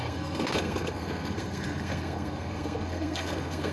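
Domestic pigeons cooing softly in a loft, with one sharp knock a little under a second in.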